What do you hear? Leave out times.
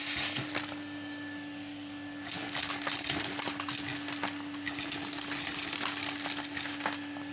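Henry vacuum cleaner running with a steady hum while small Lego bricks are sucked up through its metal wand, rattling and clattering through the pipe with a whistling rush of air. The rattling comes in spells, with a few quieter stretches where only the motor and airflow are heard.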